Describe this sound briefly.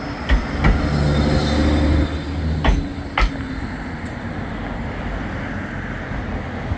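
Bombardier Flexity 2 tram approaching and passing close by.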